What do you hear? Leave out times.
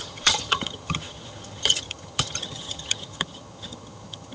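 Kindling being split with a knife on a wooden chopping log.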